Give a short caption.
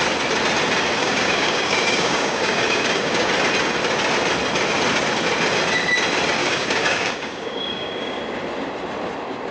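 Empty ore cars' wheels pounding across a railroad diamond crossing: a rapid, unbroken clatter of impacts that sounds more like a machine gun firing.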